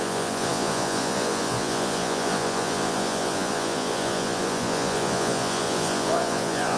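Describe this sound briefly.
Category 4 hurricane wind and torrential rain, a loud, steady rush of noise without a break.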